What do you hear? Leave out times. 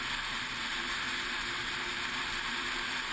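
Ski-Doo 600 XRS snowmobile's two-stroke engine running under way, its pitch rising and falling with the throttle, over a steady rushing noise.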